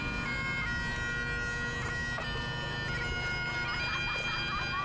Scotland-England Border, UK - Borders, Carter Bar bagpiper
Windy hilltop viewpoint into Scotland, with bagpiper playing. German bikers discuss places they will visit in Border region. Burger van generator in background, some mic noise. Zoom H4N + windshield.
United Kingdom, European Union, 31 May 2013, ~12:00